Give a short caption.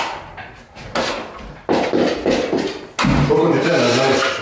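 Steel joint knife scraping along the edge of a plaster cornice, cleaning off cornice cement in many short, irregular strokes with brief pauses between them.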